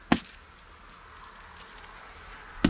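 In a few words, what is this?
knocking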